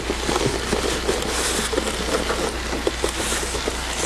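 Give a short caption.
Toy train running around its oval track, a steady hissing whir from its small motor and wheels, broken by a few sharp knocks.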